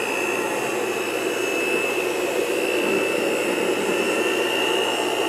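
Electric hand mixer running steadily with its beaters down in a bucket of liquid soap mixture, beating it to dissolve lumps of hardened soap. The motor gives a steady high whine over a churning hum.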